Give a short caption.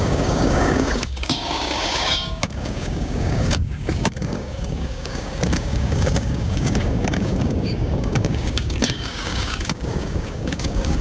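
Skateboard on concrete: wheels rolling, with many sharp clacks of the board popping and landing.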